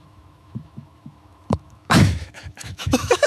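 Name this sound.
laughter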